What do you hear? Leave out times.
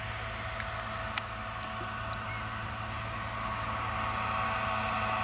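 Claas Jaguar self-propelled forage harvester running under full load, chopping whole-crop cereal for silage with a direct-cut header.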